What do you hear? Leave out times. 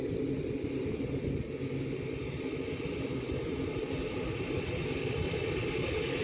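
Jet engines of a Boeing 787 taxiing at low power: a steady rumble with a hissing whine.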